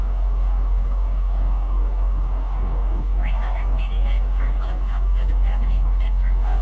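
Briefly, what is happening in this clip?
Detroit DD15 diesel of a 2016 Freightliner Cascadia heard from inside the cab as a steady deep drone at low revs while the truck creeps along.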